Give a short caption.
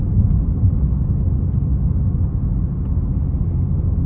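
Citroen C3's 1.4 VTi four-cylinder petrol engine idling steadily at a constant speed, a low even hum during an engine overheating test.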